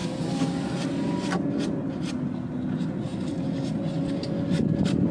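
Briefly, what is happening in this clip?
Car cabin noise while driving slowly: a steady low rumble of engine and tyres.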